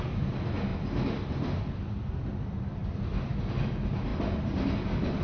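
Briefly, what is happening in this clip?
CSX freight train's autorack cars and boxcars rolling past, a steady heavy rumble with wheels clacking over the track.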